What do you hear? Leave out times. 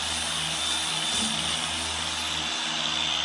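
Porter-Cable electric dual-action (DA) sander with an 80-grit disc running and sanding the painted sheet-metal edges of a pickup bed. It gives a steady motor hum with a high whine above it.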